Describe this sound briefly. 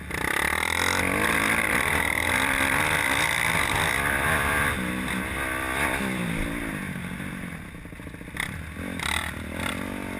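Yamaha YZ250F four-stroke single-cylinder dirt bike engine under riding load, its pitch rising and falling again and again with throttle and gear changes, heard from the rider's helmet camera with wind on the microphone.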